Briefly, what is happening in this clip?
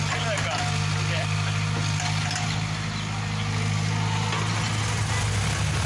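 Heavy diesel engine of a working excavator running steadily.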